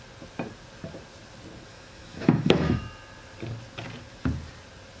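Metal parts of a boat prop shaft assembly being handled and reassembled: a few light clicks, a louder metallic clank with a brief ring about halfway through, then several dull knocks as the steel shaft is set down on wooden blocks.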